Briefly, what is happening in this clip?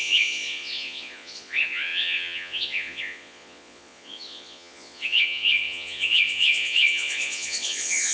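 Songbirds singing.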